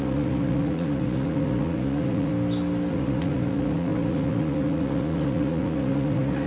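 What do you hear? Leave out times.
A steady low hum made of several held tones.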